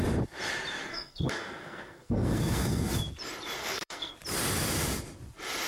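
A person breathing out heavily three times, about two seconds apart, winded after a core exercise, with a small bird chirping several times.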